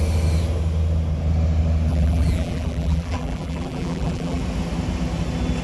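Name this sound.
crane engine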